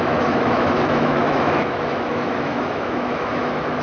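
Steady low engine drone of a passing ship under a haze of wind and water noise; the noise eases slightly about one and a half seconds in.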